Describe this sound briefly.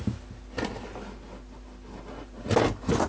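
Wooden knocks and clunks of a router table being handled and fitted onto a Moxon vise: scattered separate knocks.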